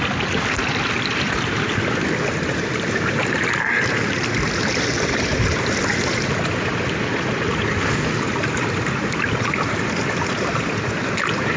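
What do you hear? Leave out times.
Shallow water running steadily over stones in a small paddy-field irrigation channel, with a few short clicks.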